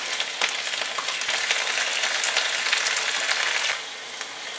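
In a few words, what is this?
frying pan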